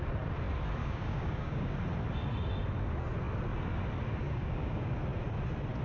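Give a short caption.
Steady drone of riding a motorbike through busy street traffic: engine and road noise with passing scooters, even throughout with no distinct events.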